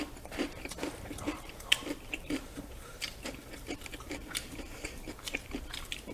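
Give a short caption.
Close-miked chewing and eating of creamy noodles and chicken, with many small wet smacks and clicks.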